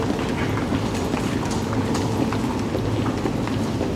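Footsteps and the taps of a metal walking cane clicking irregularly on a hard tile floor, over a low steady hum in a large hall.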